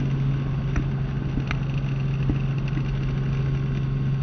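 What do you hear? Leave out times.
Light helicopter's engine and main rotor heard from inside the cabin.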